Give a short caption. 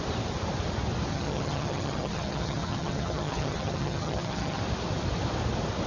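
Floodwater rushing steadily as a steady, even roar, flowing across a lawn and churning through a rock-lined culvert outlet during a flood.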